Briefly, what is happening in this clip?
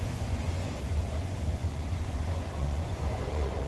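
Munich U-Bahn train pulling into an underground station and slowing to a stop: a steady low rumble of wheels and traction motors.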